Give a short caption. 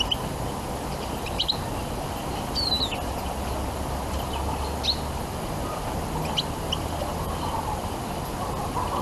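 European goldfinches calling.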